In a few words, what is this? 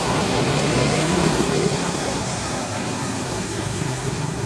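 vehicle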